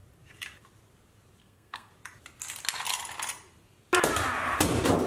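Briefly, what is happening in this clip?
Light metallic clicks and rattling of a car's steel scissor jack being cranked and pulled out by hand.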